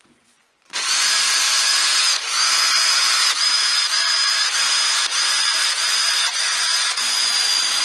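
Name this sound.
drill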